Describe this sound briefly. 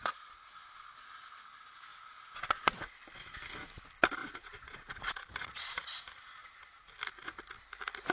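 Gear knocking and clicking against the metal pump guide rails, chain and pipes of a pump pit. The irregular sharp knocks sit over a steady crackling hiss.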